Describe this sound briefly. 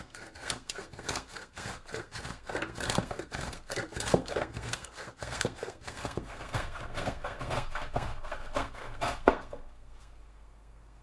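A block of parmesan cheese grated on a stainless steel box grater standing on a wooden cutting board.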